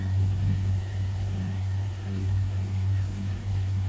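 A motor running with a steady low hum, unchanging throughout.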